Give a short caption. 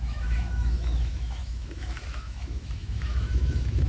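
Wind rumbling unevenly on the microphone outdoors, with a few faint, short high chirps from birds or hens.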